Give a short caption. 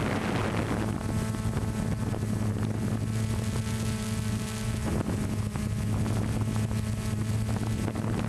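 Hexacopter's six electric motors and propellers droning steadily as it hovers, heard from its onboard camera.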